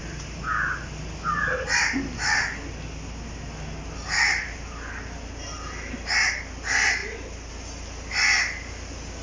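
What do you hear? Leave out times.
Crows cawing repeatedly: short harsh caws at irregular intervals, some in quick pairs.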